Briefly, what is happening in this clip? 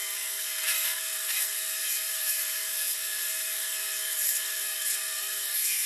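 Bench grinder running while a rusty steel hatchet head is worked against its wheel, a steady whine with scratchy grinding.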